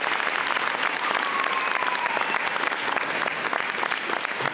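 Audience applauding: dense, steady clapping from a crowd in a gym.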